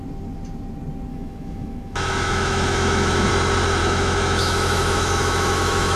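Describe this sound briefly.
Small CNC lathe.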